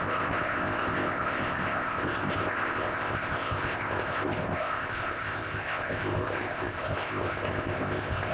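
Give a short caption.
Wind rushing over the microphone of a camera riding on a moving bicycle, together with steady rolling road noise.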